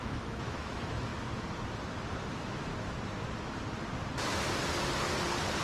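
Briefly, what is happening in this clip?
Steady rushing of a small river.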